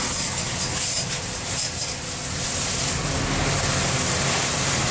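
High-pressure water spray hissing from a power-washer wand as it flushes out an underground transformer vault, the hiss swelling and easing. A truck engine runs steadily underneath.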